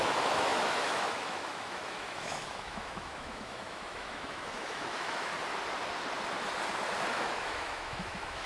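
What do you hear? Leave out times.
Ocean surf washing onto the beach, a steady rush that swells and eases slowly.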